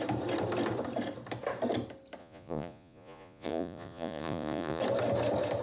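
Pfaff computerized sewing machine stitching a seam through quilted fabric, running in spells with two short pauses, each followed by a sharp click as the machine starts again.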